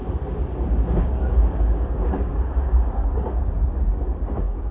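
A train's rumble on the rails, slowly fading as it moves away, with a few faint knocks of wheels on the track.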